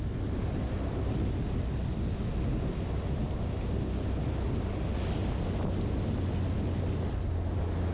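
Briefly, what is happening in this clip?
Small motorboat running at speed: a steady low engine drone under the rush of water along the hull and wind buffeting on the microphone.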